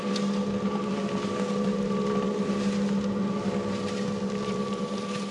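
Small cement mixer running steadily, its motor humming as the drum turns a batch of sand-and-cement mortar.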